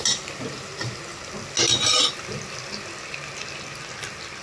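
A perforated metal skimmer ladle clicks and scrapes against an aluminium kadai, a couple of times at the start and again about two seconds in. Under it is the faint steady bubbling of sugar syrup boiling toward one-string consistency.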